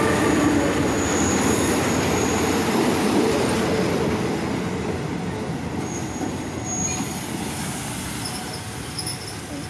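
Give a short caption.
State Railway of Thailand diesel locomotive and passenger coaches rolling slowly past. A horn-like tone sounds first.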